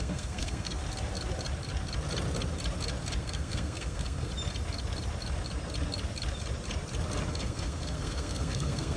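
Small narrow-gauge diesel locomotive's engine running at low speed with a regular ticking beat, about four or five a second, over a low rumble. It grows a little louder near the end.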